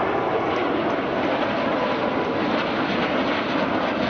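Four F-16C/D fighter jets flying over in formation, their engines making a steady, loud rushing jet noise.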